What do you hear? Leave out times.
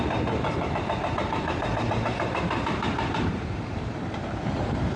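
Excavator-mounted hydraulic rock breaker hammering on river rock in two long runs of rapid, even blows, with the excavator's diesel engine running between them. Single knocks come between and after the runs.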